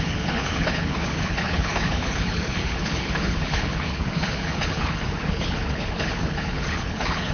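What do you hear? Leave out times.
Empty freight cars rolling past on the track, the wheels clattering steadily over the rail joints with many short knocks and rattles.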